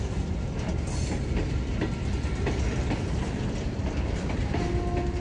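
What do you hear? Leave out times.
Freight train of covered goods wagons rolling past, a steady rumble with the wheels clacking over the rail joints.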